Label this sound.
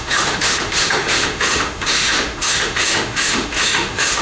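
ratchet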